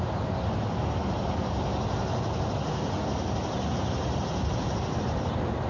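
Outdoor ambience: a steady low background rumble with a faint high, pulsing insect buzz that stops about five seconds in.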